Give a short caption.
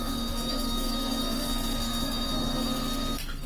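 Steady low hum in a blacksmith's workshop, with a few faint light clicks as the flatter and tongs are set on the hot bar at the anvil; no hammer blows land.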